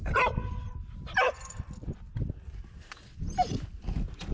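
A dog barks twice, loud and sharp, about a second apart, then gives a fainter, short falling yip a couple of seconds later.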